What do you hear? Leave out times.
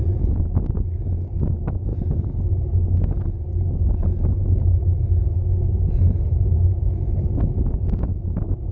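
Wind buffeting the microphone of a handlebar-mounted camera on a road bicycle descending at speed, over a steady low rumble of the tyres on tarmac. Scattered small clicks and knocks sound throughout.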